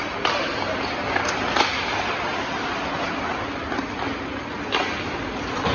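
Ice hockey play: a steady hiss of rink noise with several sharp clacks of sticks striking the puck, about four in all.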